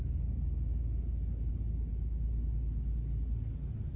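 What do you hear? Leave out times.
Loud, steady low rumble aboard a ferry under way at sea.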